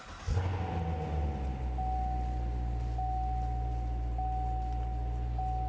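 A 2015 Chevrolet Corvette Stingray's 6.2-litre LT1 V8, breathing through its multi-mode performance exhaust, starts about half a second in. It flares briefly and settles into a steady idle. A thin steady high tone runs alongside the idle, stepping about once a second.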